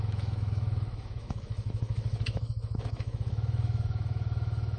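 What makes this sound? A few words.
motorcycle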